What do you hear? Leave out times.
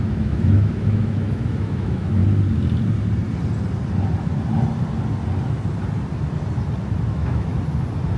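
Steady road traffic: the engines of cars, buses and motorbikes running, mostly low in pitch with no single event standing out.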